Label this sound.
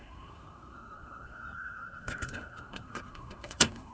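siren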